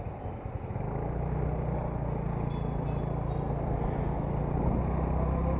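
Motor scooter's engine running steadily while being ridden, with road noise; its hum grows louder and holds steady about a second in.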